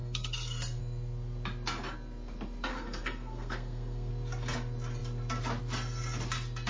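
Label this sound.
metal tools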